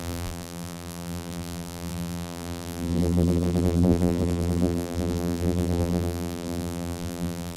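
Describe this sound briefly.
Thunderstorm: steady rain hissing, with rolling thunder.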